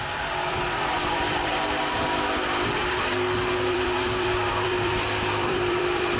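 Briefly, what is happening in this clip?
Electric jigsaw running and cutting a curve through rough wooden boards.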